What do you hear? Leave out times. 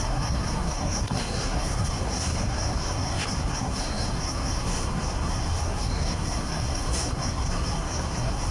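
Crickets chirping in a steady, fast pulsing trill.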